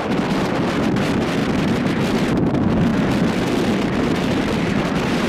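Steady wind rush buffeting the microphone of a camera on a moving motorcycle, with the motorcycle's engine and tyre noise underneath.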